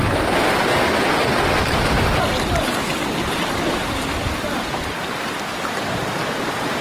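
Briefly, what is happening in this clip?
Sea swell washing and foaming over rocks at the foot of sea cliffs, with wind rumbling on the microphone.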